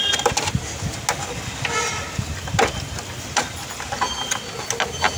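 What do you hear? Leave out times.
Irregular faint clicks and small knocks as plastic wire connectors and ribbon cables are worked loose and unplugged from an inkjet printer's logic board.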